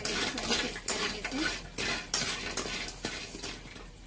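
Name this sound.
stirring utensil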